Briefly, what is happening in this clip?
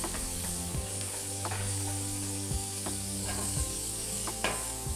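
Marinated tiger prawns sizzling on a hot grill pan, with a steady hiss and scattered clicks and taps of tongs against the pan as they are turned.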